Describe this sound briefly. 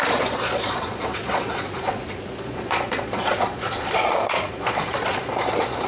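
Handling noise of a GoPro Hero 5 camera and its white packaging insert, with scattered small clicks, taps and rustles as the camera, still stuck on top of its box, is turned and pulled.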